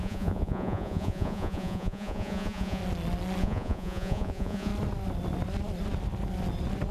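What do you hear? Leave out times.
DJI Phantom 2 quadcopter's electric motors and propellers buzzing, heard from its onboard camera with wind on the microphone; the buzz wavers in pitch.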